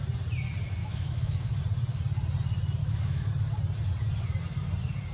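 Outdoor background: a steady low rumble with a faint high hiss, and a few faint short chirps, one about half a second in and one near the end.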